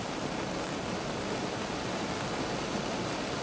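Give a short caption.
Steady rain on a car, heard from inside the cabin: a dense, even hiss that slowly grows louder, with a few single sharper ticks.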